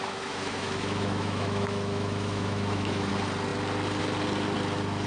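A steady mechanical hum with an even hiss, holding the same level throughout.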